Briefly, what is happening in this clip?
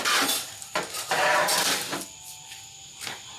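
Scattered light clicks and taps of an aluminium basin and a plastic bowl being handled, over a faint, steady, high-pitched insect drone.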